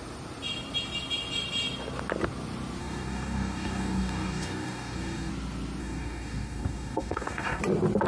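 A steady low rumble swelling a little around the middle, like traffic passing outside, with a brief high buzzy tone about half a second in. A few sharp clicks and knocks from handling things on a workbench come near the end and are the loudest sounds.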